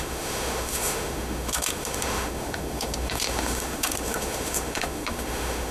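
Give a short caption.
Black plastic Merzy lipstick cases clicking and tapping as they are picked up, handled and set down: a scattering of short, sharp clicks at irregular intervals, some in quick clusters.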